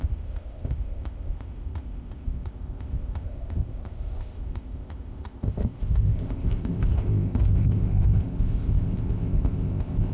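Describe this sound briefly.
Car engine and cabin rumble at a standstill with a regular light ticking.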